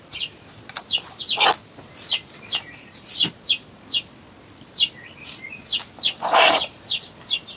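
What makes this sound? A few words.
bird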